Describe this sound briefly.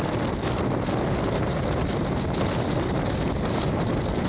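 Wind rushing over the microphone held out of a moving train, over the steady running rumble of the train on the track.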